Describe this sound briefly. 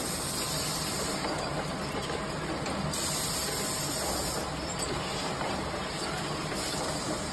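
Automatic rotary PET bottle rinsing and filling machine running: a steady mechanical clatter with water spraying and splashing, and a few short bursts of hissing.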